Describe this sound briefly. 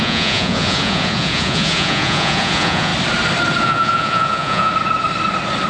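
Turbofan engines of an Embraer E-Jet airliner running as it rolls along the runway.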